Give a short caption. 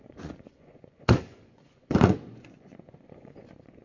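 Small hammer knocking tacks into new wooden planking on a wood-and-canvas canoe hull: about half a dozen sharp, irregular knocks, the four loudest in two pairs, with fainter taps between.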